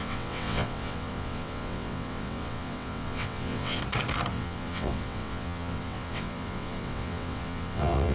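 Scattered clicks of a computer keyboard and mouse over a steady low hum. A quick cluster of keystrokes about halfway through is the loudest.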